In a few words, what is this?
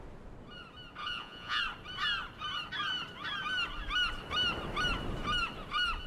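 birds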